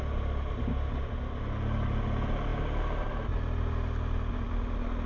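BMW R1200GS Adventure's boxer-twin engine running steadily while riding, heard through a microphone inside the rider's helmet.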